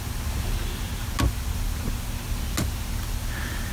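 Two sharp clicks about a second and a half apart as the rear centre console's lid and armrest are handled, over a faint low steady hum.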